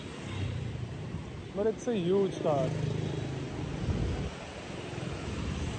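City street traffic: engines of passing cars and motorbikes, a steady low hum with a rumble, plus a brief voice about one and a half seconds in.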